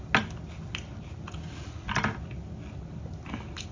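A person chewing a mouthful of raw jalapeño pepper: a few short, separate crunches and wet mouth clicks, the loudest about a third of a second in and another around two seconds in.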